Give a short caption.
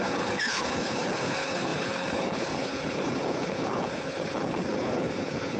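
Bobcat skid-steer loader's diesel engine running at a steady speed, working harder in rougher, louder stretches, with wind on the microphone.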